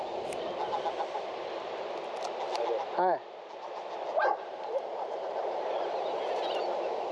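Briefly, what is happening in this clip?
Steady outdoor background noise with voices, broken by a few sharp clicks of a Leica M6's mechanical shutter.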